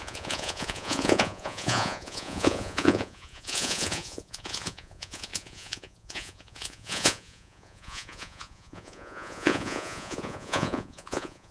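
Objects being moved around by hand: irregular plastic crinkling and rustling, broken by scattered knocks and bumps.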